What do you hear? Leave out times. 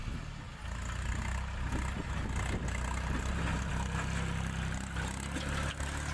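Force OX25 tractor's three-cylinder diesel engine running steadily under load while pulling a disc harrow through soil.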